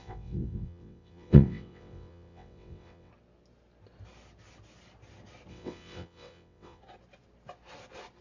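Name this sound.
rotary tool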